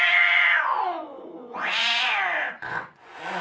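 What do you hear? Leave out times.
A white cat in a wire cage yowling angrily in a string of loud, drawn-out calls, with a few short ones in between. The last call slides down in pitch.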